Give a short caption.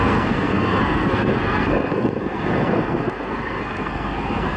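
Firefighting helicopter's rotors and turbine engines running as it flies low over the canyon on a water-drop run.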